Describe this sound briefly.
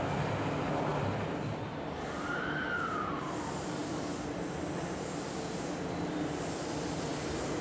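Higashiyama Line subway trains in an underground station. One pulls away with a faint rising motor whine over steady running noise.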